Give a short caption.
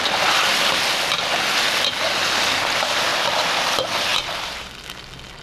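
Cut luffa sizzling as it stir-fries in a wok, with a metal spatula clicking and scraping against the pan.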